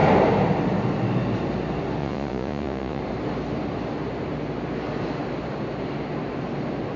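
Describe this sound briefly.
Sendai Subway Namboku Line 1000-series train pulling out of the station: its motors whine in rising tones as it accelerates, over the rumble of wheels on rail.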